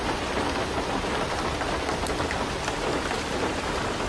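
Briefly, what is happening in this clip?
Steady rain falling, an even hiss dotted with scattered drop ticks.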